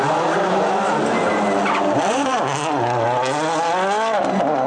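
Toyota Yaris WRC rally car's turbocharged 1.6-litre four-cylinder engine revving hard through a tight corner. The revs fall away about two seconds in as it slows for the turn, then climb again under acceleration, with a sudden drop near the end at an upshift.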